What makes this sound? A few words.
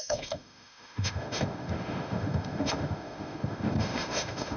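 handling noise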